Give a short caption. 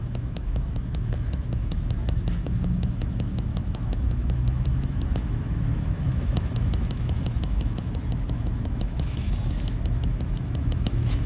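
Hand-method shading needle in a manual pen tapping pigment into practice skin.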